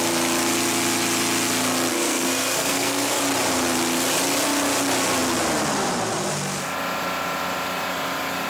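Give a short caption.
Detroit Diesel 24V71 two-stroke V24 diesel engine running steadily.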